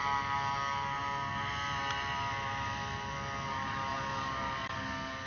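Paramotor engine and propeller running steadily in flight, a constant pitched drone, fading out near the end.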